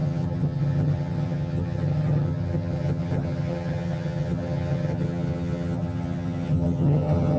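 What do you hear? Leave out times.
Honda Civic's D15Z1 1.5-litre VTEC-E four-cylinder, fitted with an eBay exhaust (4-2-1 header, test pipe, big-can muffler), being started: a few small clicks.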